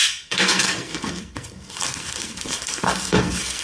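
Clear plastic shrink-wrap being pulled off a cardboard box, crinkling and rustling unevenly, loudest at the start, with a knock near the end.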